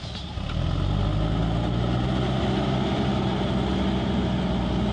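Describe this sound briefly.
JCB backhoe loader's diesel engine running steadily under load while it pushes dirt with its front bucket.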